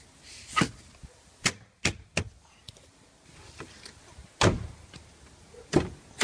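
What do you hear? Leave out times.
Scattered clicks, knocks and rustling as a car's rubber door seal is pressed back on by hand and a plastic trim piece at the corner of the dashboard is clipped into place.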